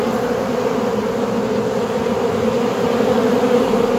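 Many honeybees buzzing around the hives in a steady, even hum. The bees are agitated, stirred up by the smell of leftover honey on supers set out for them to lick clean.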